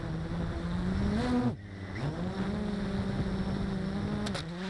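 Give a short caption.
Blade 350 QX quadcopter's four brushless motors and propellers whining loudly, the pitch stepping up and down with the throttle.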